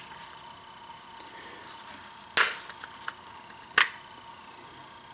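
Black polymer AR-15 magazines being handled: two sharp plastic clacks about two and a half and four seconds in, with a few lighter taps between them.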